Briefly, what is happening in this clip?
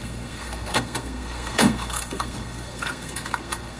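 Irregular light clicks and knocks, a few sharper ones.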